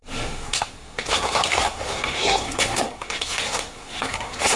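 Spatula knocking and scraping against a wok as crabs and corn are tossed in butter sauce, in irregular clatters.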